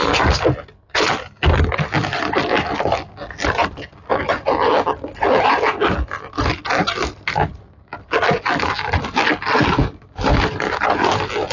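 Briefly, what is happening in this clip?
Inflated latex twisting balloons squeaking and rubbing against one another in irregular bursts as they are handled and twisted.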